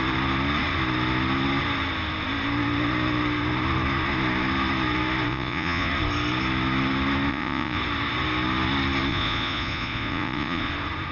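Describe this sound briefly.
Polaris Outlaw 500 quad's single-cylinder four-stroke engine under hard riding.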